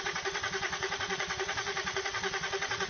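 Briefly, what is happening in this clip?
BMW S52 inline-six being cranked over by its starter motor without firing, turned over to prime the oil after sitting a long time.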